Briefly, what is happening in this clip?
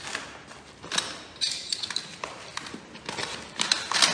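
Paper vacuum dust bag rustling and crinkling as its folded top is handled and fastened with metal binder clips, in several short bursts with a few light clicks.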